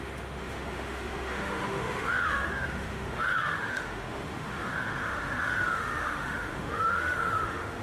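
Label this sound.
crow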